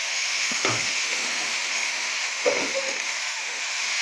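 Appam batter sizzling steadily in a hot, oiled appam pan as it is poured in and swirled around. There are a couple of short knocks from the metal pan being handled, about a second in and near three seconds.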